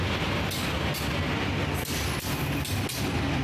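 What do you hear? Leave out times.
CC 201 diesel-electric locomotive running as it approaches and passes close by, hauling a passenger train, its engine running steadily.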